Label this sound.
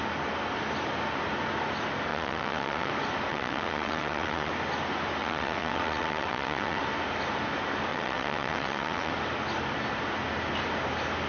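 diesel engine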